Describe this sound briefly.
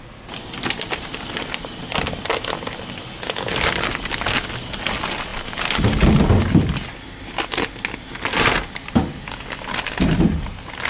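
Plastic food packaging crinkling and rustling as it is handled, with scattered clicks and a few soft knocks.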